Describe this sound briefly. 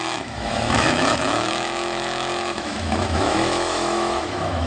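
Engines of lifted big-tire mud trucks running hard and revving as they race through a mud pit.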